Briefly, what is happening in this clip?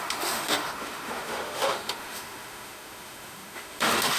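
Kitchen utensils and dishes clattering: irregular clinks and knocks in clusters over a steady hiss.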